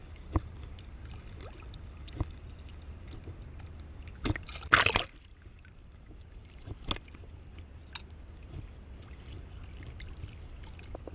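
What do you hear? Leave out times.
Shallow seawater sloshing and lapping close by, over a steady low rumble.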